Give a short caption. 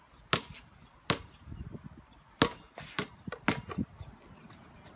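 A basketball being dribbled on a paved driveway.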